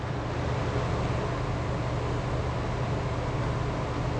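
Steady indoor background noise: a constant low hum with an even hiss, like room ventilation running.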